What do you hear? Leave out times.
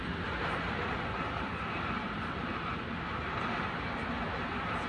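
Running noise inside a Tsukuba Express train at speed.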